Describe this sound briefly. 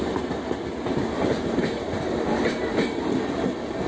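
Passenger coaches of a passing express train rolling by at close range on the adjacent track: a steady rumble of wheels on rail, with repeated clicks as the wheels cross the rail joints.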